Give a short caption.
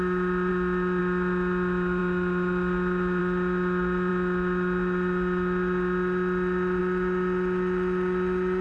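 Electric motor and propeller of a Finwing Penguin RC plane, heard from its onboard camera.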